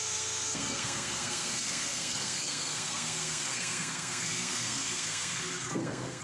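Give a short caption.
Handheld circular saw running and cutting through the top of a wooden daggerboard trunk.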